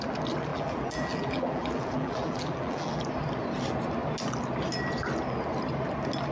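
Wet slurping and mouth sounds of someone eating laksa noodles, with a few sharp clicks of wooden chopsticks against a ceramic bowl.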